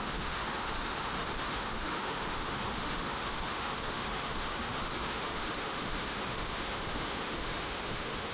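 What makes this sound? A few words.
ambient noise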